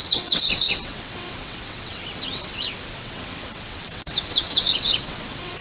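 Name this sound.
songbird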